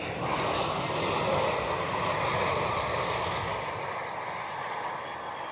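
Spirit Airlines Airbus A320-family jet landing: its jet engine noise swells suddenly about half a second in as it passes close, stays loud for a couple of seconds, then eases as it rolls out on the runway.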